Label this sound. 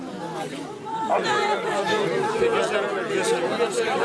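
wailing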